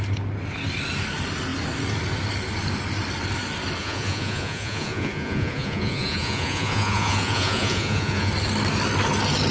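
Toy remote-control car's small electric motor whirring steadily as it drives, its tyres rolling on a concrete floor.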